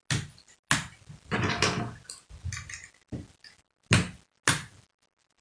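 Plastic K'nex rods and connectors clicking and clacking as they are handled and snapped together, a string of separate sharp clicks, the loudest about a second in and again about four seconds in.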